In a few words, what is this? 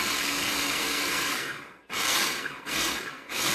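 food processor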